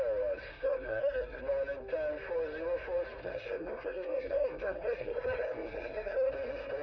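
A voice transmission received over a CB radio speaker, narrow and distorted, too garbled to make out words, with thin steady tones riding above it.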